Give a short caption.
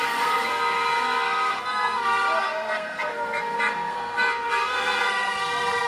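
Several car horns held down together in long, overlapping blasts, the chord shifting as horns drop out and come back in: celebration honking.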